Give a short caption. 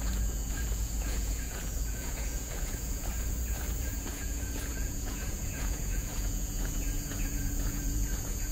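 Forest insects keeping up a steady high-pitched drone over a steady low rumble, with faint footsteps on a path.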